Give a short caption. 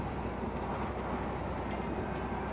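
Car driving at highway speed: steady tyre, road and engine noise heard from inside the cabin.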